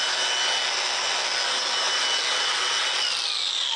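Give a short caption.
Scattered clicks and knocks of metal plates being handled and set in a bench vise.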